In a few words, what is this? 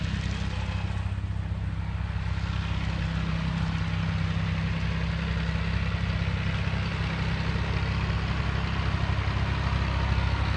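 tractor engine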